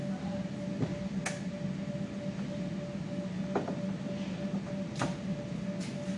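A steady low hum, with a few short sharp clicks or taps scattered through it.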